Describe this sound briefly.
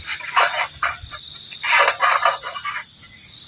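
Night chorus of insects: a steady high, shrill trill of crickets, with short, irregular rustling sounds coming and going over it.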